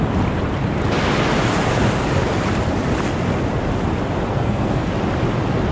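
Shallow surf washing and fizzing close to the microphone, with wind noise on it; the wash turns brighter and hissier about half a second in.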